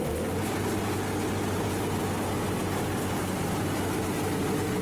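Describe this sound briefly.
Kubota PRO75G combine harvester's 75-horsepower engine running steadily.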